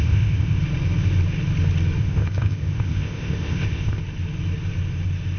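Motorcycle and sidecar running at steady road speed: a constant low engine drone with wind rushing over the microphone.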